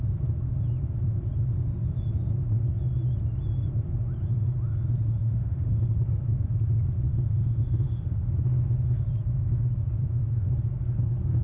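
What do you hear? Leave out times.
Steady, loud low rumble from the outdoor nest camera's microphone, with a few faint short high chirps now and then.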